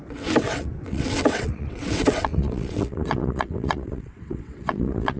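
Kitchen knife cutting a red onion on a wooden cutting board: three slower slicing strokes about a second apart, then quicker, sharper knocks of the blade on the board.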